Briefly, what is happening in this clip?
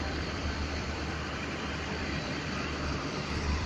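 Diesel multiple-unit passenger train's engines running with a steady low hum beside the platform as the train starts to pull away.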